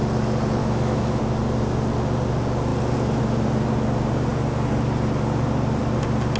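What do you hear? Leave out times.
MakerGear M2 3D printer's cooling fans running with a steady, even hum.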